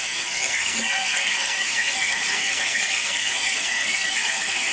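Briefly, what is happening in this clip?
Sawmill band saw ripping a log lengthwise: a steady, loud, high-pitched sound of the blade cutting through the wood.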